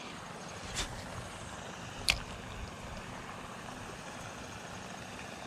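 Steady hiss of rain falling, with two sharp clicks a little over a second apart, the second louder.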